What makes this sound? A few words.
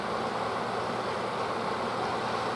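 machinery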